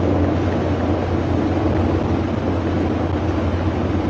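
Steady low drone and rumble of a passenger vehicle's cabin in motion, heard from a seat inside.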